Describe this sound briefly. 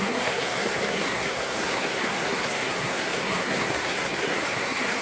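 Erskine Falls waterfall: water pouring and splashing in a steady, even rush.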